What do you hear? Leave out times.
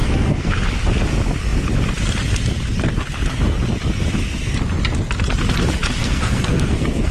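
Wind buffeting the camera microphone and knobby tyres rolling over a dirt trail during a fast mountain-bike descent, with small rattles and knocks from the bike.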